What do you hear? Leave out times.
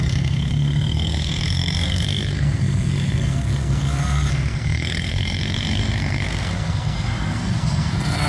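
Dirt bike engines revving up and down as riders go round the motocross track.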